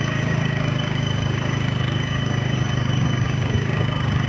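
Motorcycle engine running steadily at low speed while riding, with a few thin steady high tones above it.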